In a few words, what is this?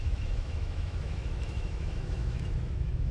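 police cars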